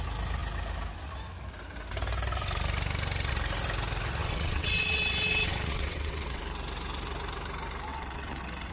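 Eicher 480 tractor's diesel engine running under load as it pulls a loaded trolley through deep mud, a steady low throb. About halfway through, a brief shrill squeal cuts in over it for just under a second.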